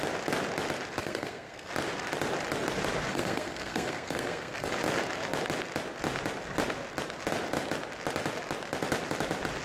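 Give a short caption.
Aerial fireworks display: a dense, continuous run of sharp bangs and crackling from shells bursting overhead, with no let-up.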